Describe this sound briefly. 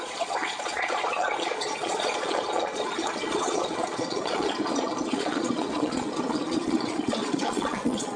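Apple juice poured in a steady stream into a glass fermenting jug, splashing into the foaming liquid.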